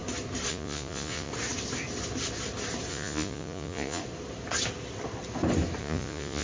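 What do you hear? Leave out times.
Hammer blows on a leather heel stack with the boot on an iron shoe last.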